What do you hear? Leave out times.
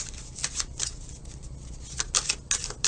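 Tarot cards being shuffled by hand.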